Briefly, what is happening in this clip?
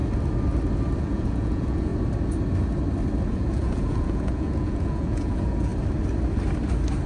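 Cabin noise of an Airbus A321-231 rolling along the runway after landing: a loud, steady low rumble from the wheels and IAE V2500 engines, with a faint engine whine slowly falling in pitch as the jet slows.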